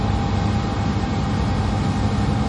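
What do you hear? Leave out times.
Combine harvester running steadily as it cuts and threshes spring barley: an unbroken engine drone with a faint steady whine above it.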